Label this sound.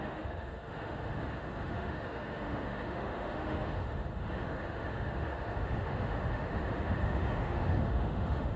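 motorcycle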